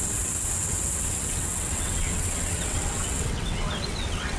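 A cricket-like insect shrilling in a steady, high-pitched buzz that stops about three and a half seconds in. A few faint chirps come near the end, over a low outdoor rumble.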